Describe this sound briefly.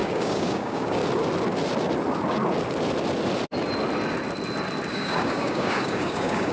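Mitsubishi F-2 fighter in flight, the steady rushing jet noise of its single F110 turbofan engine.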